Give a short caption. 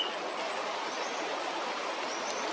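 Steady rushing of running water, like a stream.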